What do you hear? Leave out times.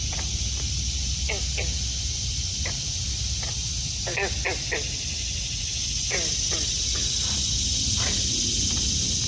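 Frogs calling from a pond in short, downward-sweeping calls, often two to four in quick succession, over a steady high-pitched insect chorus of crickets.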